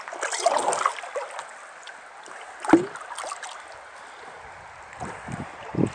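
Paddle strokes splashing in river water, coming in bunches, with one sharper, louder splash about three seconds in.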